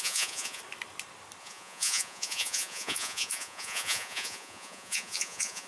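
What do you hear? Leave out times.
Two stuck-together batteries being worked apart by hand: scattered light clicks of fingernails and battery casings, with faint crinkling of their plastic wrap.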